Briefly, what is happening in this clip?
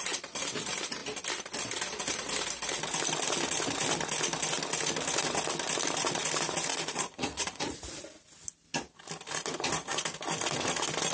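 Black domestic sewing machine stitching fast, a rapid run of needle clicks as it embroiders through hooped cloth.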